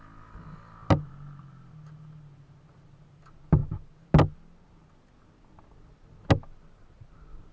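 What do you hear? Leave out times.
Dirt bike engine running quietly at low revs with several sharp knocks and clicks.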